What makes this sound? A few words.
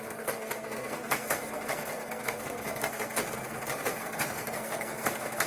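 sewing machine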